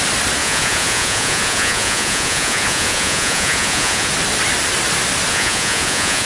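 Steady static hiss on the aircraft's radio and intercom audio feed, with faint small chirps about once a second.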